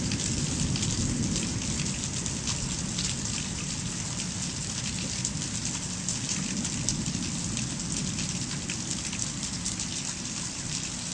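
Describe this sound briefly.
Steady rain falling in a night thunderstorm, a dense hiss full of tiny individual drop ticks.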